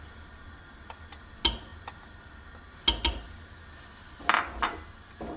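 A stirring spatula and a small cup knocking and scraping against a cooking pot as tomato paste is stirred into the soup: a few sharp knocks, two close together near the end.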